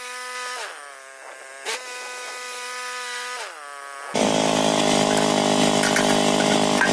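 Woodland Mills HM126 band sawmill's gas engine running at low speed, its pitch dipping and recovering twice. About four seconds in it jumps to a much louder, fuller run at high speed.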